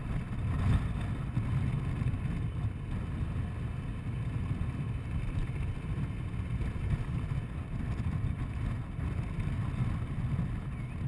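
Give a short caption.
Honda Forza 125 single-cylinder scooter being ridden, its engine and road noise under a steady, gusting wind rumble on the camera's microphone.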